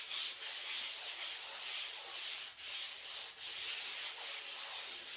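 Sandpaper rubbing in quick back-and-forth strokes over a dried first coat of gesso on an MDF panel. It knocks down the brush ridges and gives the surface tooth for the next coat. The strokes stop near the end.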